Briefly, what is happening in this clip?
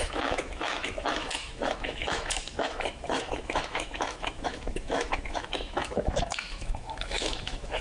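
A person biting and chewing a crispy, flaky pastry close to the microphone: a dense run of small crackly crunches throughout, with a couple of brief pauses.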